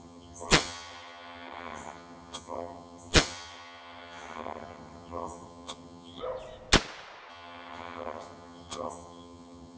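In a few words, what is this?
rifle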